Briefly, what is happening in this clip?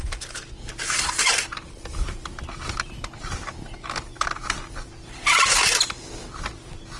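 Steel fish tape being fed off its reel and pushed into conduit: irregular scraping and small clicks.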